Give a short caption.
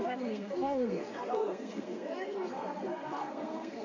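Chatter of many people talking at once, overlapping voices with no single speaker standing out, from a busy street market crowd.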